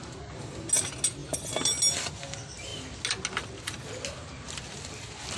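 Metal wrenches clinking and jangling together in a hand: a quick run of sharp metallic clinks with a short ring about a half to two seconds in, then a couple more clinks a little past the middle.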